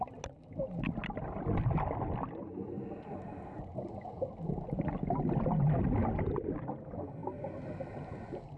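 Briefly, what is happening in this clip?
Scuba regulator breathing heard underwater.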